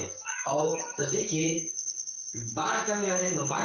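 A man talking in a lecture, pausing briefly near the middle. Behind his voice runs a continuous high-pitched pulsing trill that does not change.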